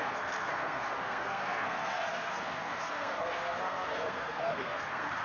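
Indistinct background chatter of people talking over outdoor noise, with no clear words.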